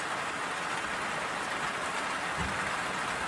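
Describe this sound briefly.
Steady, even rain falling, with a few faint low thuds.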